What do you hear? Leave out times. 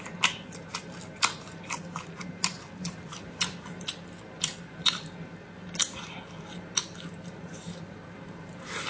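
Close-miked chewing and mouth sounds of a person eating braised meat in chili oil.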